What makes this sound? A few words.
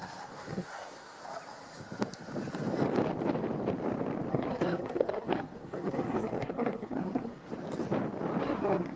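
horse hooves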